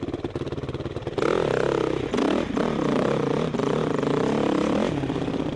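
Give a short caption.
Dirt bike engine, heard from the rider's onboard camera, revving up and easing off again and again as the bike is ridden along a rough trail, its pitch rising and falling with the throttle, with short knocks now and then from the rough ground.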